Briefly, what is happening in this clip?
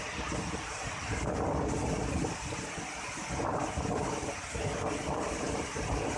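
Steady rush of a waterfall and white water over river rocks, with wind buffeting the microphone in irregular rumbling gusts.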